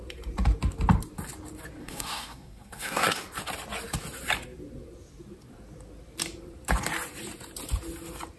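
Paper and card being handled on a craft mat: rustling and sliding, with dull knocks as a clear acrylic stamp block is set down and pressed onto the card, the loudest knocks about half a second in.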